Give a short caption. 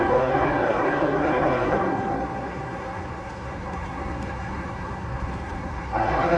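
Freight locomotive air horn, a chord of several tones, sounding four blasts in the long, long, short, long pattern of the standard grade-crossing signal.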